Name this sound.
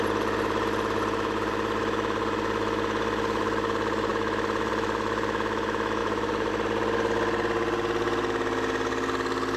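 backhoe engine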